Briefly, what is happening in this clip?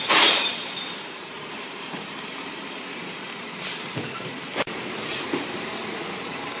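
A recycling garbage truck's air brakes hissing again and again as it stops and starts along the kerb.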